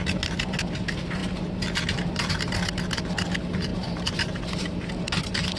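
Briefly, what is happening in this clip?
A small craft-knife blade scraping caked grime off an old steel putty knife.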